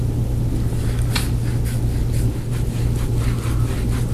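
Steady low hum with faint, irregular clicks and crackles as a gua sha scraping tool is worked over the skin and soft tissue of the upper back.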